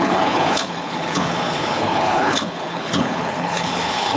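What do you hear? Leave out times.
Small 25-ton hydraulic forging press drawing out a hot steel bar.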